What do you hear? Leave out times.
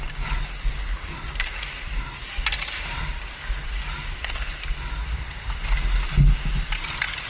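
Ice hockey skates scraping and carving on the ice, with sharp clacks of sticks and puck, under a steady wind rumble on a body-worn action camera's microphone.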